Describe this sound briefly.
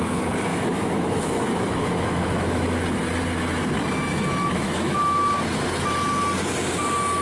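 Bobcat S590 skid steer's 66 hp turbo diesel engine running as the loader drives and turns. Its backup alarm beeps in short runs.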